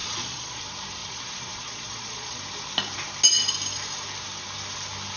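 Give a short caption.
Vegetables, sliced mushrooms and quail eggs sizzling in oil in a non-stick pan.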